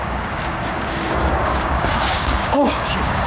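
A single short, pitched vocal call about three-quarters of the way in, rising and then falling in pitch, over a steady outdoor background hiss.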